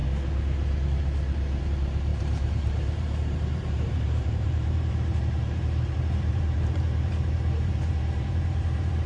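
A small fishing boat's engine running steadily, a low, even rumble.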